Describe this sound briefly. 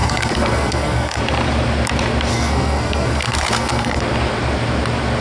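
Sharp, short clicks at irregular times, some in quick clusters, over a steady low hum.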